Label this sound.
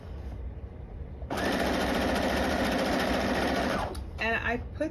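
sewing machine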